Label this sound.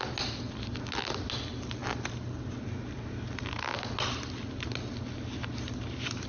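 latex gloves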